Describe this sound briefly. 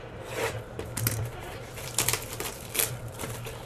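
Plastic shrink wrap being torn and pulled off a sealed trading-card box.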